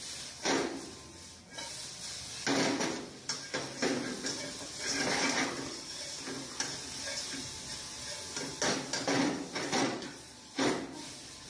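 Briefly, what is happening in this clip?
Stir-frying vegetables in a wok on a gas stove.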